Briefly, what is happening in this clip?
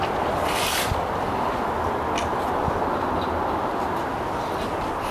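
Oysters on the half shell sizzling and bubbling on a charcoal kettle grill, a steady hiss.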